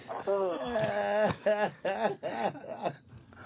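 A man laughing: a long laugh that breaks into a run of short, pitched bursts, dying away near the end.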